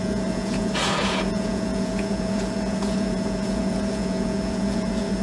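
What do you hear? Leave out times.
A steady low electrical hum.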